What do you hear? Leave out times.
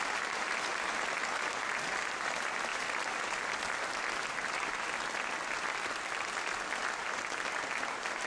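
Concert audience applauding.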